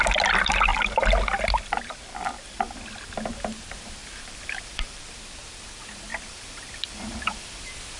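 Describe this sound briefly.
Solo canoe paddle strokes in river water.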